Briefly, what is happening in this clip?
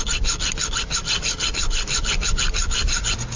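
Hacksaw cutting through a metal side-step mounting bracket in quick, even back-and-forth strokes, trimming off length so that the bracket will fit its mounting hole.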